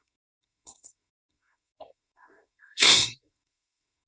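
A person sneezes once, sharply, about three seconds in, after a few faint small noises in near silence.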